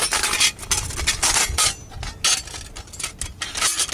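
Coghlan's steel folding camp stove being handled, its metal parts clinking and rattling in irregular clatters.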